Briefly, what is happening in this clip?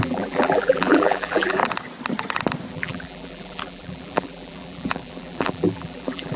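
Paddle strokes splashing and dripping in the water from a plastic canoe, with the double-bladed paddle knocking sharply against the hull several times.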